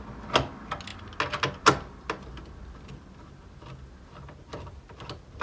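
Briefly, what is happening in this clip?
Screwdriver working the four screws of a CPU heatsink in a small-form-factor desktop's metal case: scattered sharp clicks and metal taps.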